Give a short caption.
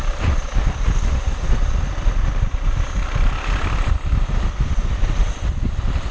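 BMW R1100GS motorcycle on the move, its flat-twin boxer engine running steadily under heavy wind rush on the microphone.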